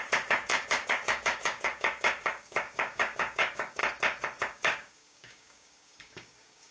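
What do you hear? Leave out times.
Knife slicing a cucumber on a plastic cutting board.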